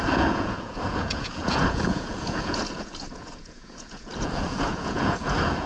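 Wind buffeting a body-worn camera microphone, rising and falling unevenly, over water sloshing around hands and wading boots in a shallow river.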